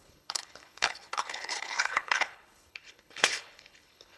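Handling noise as hands move a fabric collar and small craft items: crinkly rustling through the first half, with sharp clicks and knocks about once a second, the loudest just before the end.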